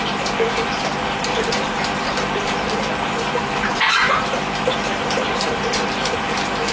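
African grey parrots preening each other: soft scattered beak clicks and nibbling over a faint steady hum. About halfway through comes a single brief, loud, raspy sound.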